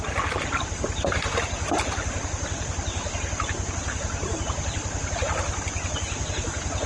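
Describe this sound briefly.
Hands sloshing in a shallow rocky stream and moving stones: scattered splashes and stone knocks.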